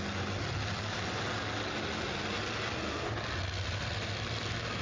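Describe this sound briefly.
Demolition derby car engines running and revving together in a steady, unbroken engine din.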